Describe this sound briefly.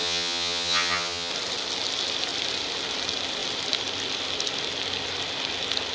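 Chopped onion, tomato and chillies sizzling steadily in hot oil in a non-stick pan while being sautéed, with a few light clicks.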